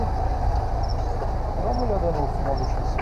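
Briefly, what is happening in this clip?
Steady low vehicle rumble at a roadside.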